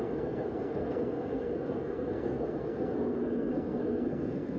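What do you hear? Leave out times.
Seoul Line 4 subway train (set 464, one of the line's Alstom-equipped dual-voltage trains) running through a tunnel, heard from inside the car: a steady, loud rumble of wheels on rail echoing off the tunnel walls.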